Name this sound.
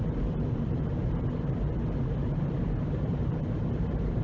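car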